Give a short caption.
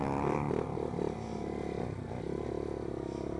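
Small single-cylinder four-stroke pit bike engine with an FMF exhaust, heard from on board as it is ridden around a dirt track. It revs up and eases off again and again.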